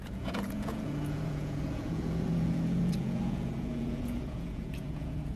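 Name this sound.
vehicle engine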